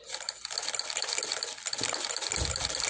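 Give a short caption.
Cast-iron Singer Model 20 hand-crank chain-stitch sewing machine stitching through thick cross-stitch fabric.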